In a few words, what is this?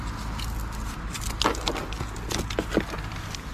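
car engine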